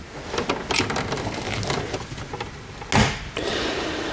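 Gloved hands handling a double-pole circuit breaker and its stranded wires: faint rustling and light clicks, with one sharp click about three seconds in.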